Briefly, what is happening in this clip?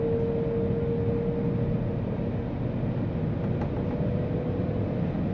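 Shanghai Transrapid maglev train heard from inside its driver's cab while under way: a steady rumble and rush, with a whine that climbs slowly in pitch as the train gathers speed.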